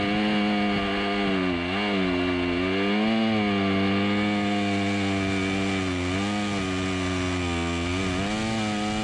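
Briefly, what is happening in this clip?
Vintage Husqvarna 90 two-stroke chainsaw cutting through a log at full throttle, its engine note dipping briefly again and again as the chain bites into the wood.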